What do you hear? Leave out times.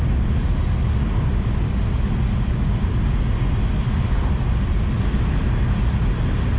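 Steady low rumble and hiss of a Tohoku Shinkansen high-speed train running at speed, heard from inside the passenger car.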